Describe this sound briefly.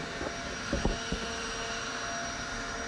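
Triton router running steadily while it is guided along a profiling jig, cutting a foam surfboard blank. Scattered knocks break through the steady whine.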